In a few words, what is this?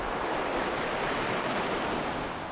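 ocean surf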